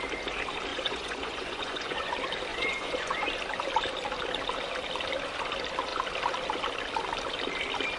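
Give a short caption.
Running water trickling and bubbling steadily, like a small stream.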